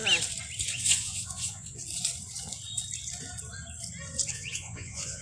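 Goslings peeping: a few short, high-pitched peeps, most of them in the second half, with light clicks and rustling among dry leaves as they forage.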